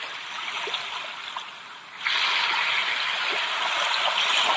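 Ocean waves washing against the shore, a steady hiss of surf that grows suddenly louder a little over two seconds in as a wave comes in.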